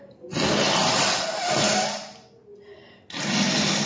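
A person forcefully clearing mucus with a cold: two long, harsh blasts of breath, the first about two seconds long and the second starting about three seconds in.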